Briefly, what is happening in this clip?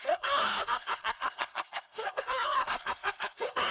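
A man laughing hard into a stage microphone.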